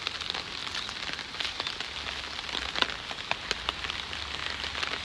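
Steady rain falling, with scattered sharp ticks of single drops. A low rumble joins about two seconds in.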